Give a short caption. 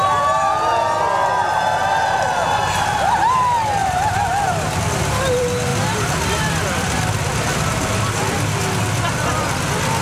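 Steady low rumble of a car idling.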